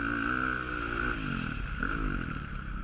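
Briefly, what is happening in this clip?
Dirt bike engine heard from a helmet camera while riding a motocross track, revving up and falling back again and again as the throttle is worked through corners and jumps, with a few brief drops where the throttle is chopped. A few sharp thumps stand out.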